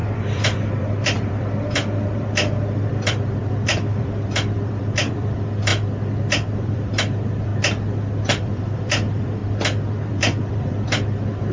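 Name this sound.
turn signal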